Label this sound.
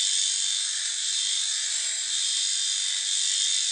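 sheep shears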